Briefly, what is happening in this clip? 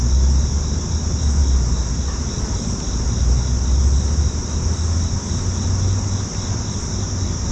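Steady late-summer insect chorus: a continuous high-pitched trill with a faint regular pulsing beneath it. An uneven low rumble runs underneath.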